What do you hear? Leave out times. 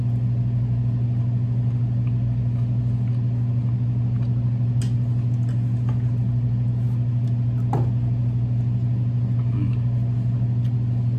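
A steady low hum, with two short clicks of cutlery against a plate.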